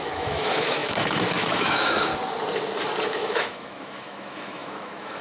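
Electric roller motor of a 150-inch Screen Technics projector screen humming steadily as it lowers the screen. It cuts off abruptly about three seconds in as the screen reaches its lower limit. A short cluster of knocks and rattles comes about a second in.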